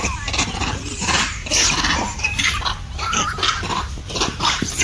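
Trapped macaque monkeys screeching and squealing in short, irregular cries, with metallic clatter from the wire-mesh cage as they climb and cling to it.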